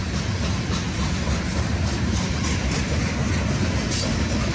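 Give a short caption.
Freight train rolling past.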